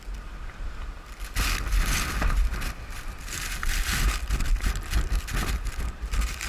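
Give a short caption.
Blizzard wind gusting against the camera microphone: a low buffeting rumble with a hiss of blowing snow.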